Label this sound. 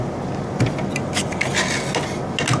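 plastic parts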